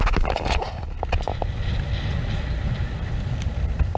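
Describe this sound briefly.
Steady low rumble of a small boat under way at trolling speed.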